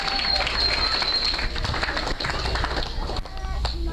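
Audience applauding, with voices mixed in and a steady high tone over the first second and a half.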